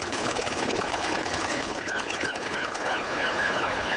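A flock of water birds calling: many short, repeated high calls that thicken about halfway through, over a steady crackling hiss.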